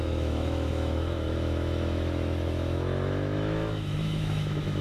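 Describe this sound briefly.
Royal Enfield 650 parallel-twin motorcycle engine pulling under throttle while riding, its note rising slowly.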